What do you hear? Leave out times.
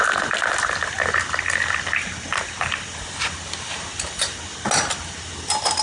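Hot water running from a samovar's tap into a pear-shaped tea glass, the pitch of the stream rising steadily as the glass fills.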